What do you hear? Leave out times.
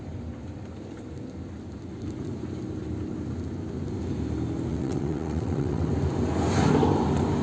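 Car driving in traffic heard from inside the cabin.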